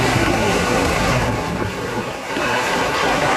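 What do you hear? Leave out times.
Airbus H135 helicopter with twin Pratt & Whitney PW206B3 turboshafts lifting off and climbing away: rotor and turbine noise.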